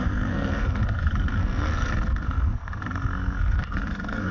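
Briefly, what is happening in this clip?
Kawasaki KDX 220 two-stroke single-cylinder dirt bike engine being ridden hard, revving up and down with the throttle. The pitch keeps rising and falling.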